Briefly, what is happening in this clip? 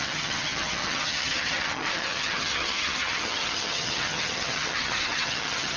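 Small hose-fed pet dryer blowing a steady hiss of rushing air into a dog's wet coat.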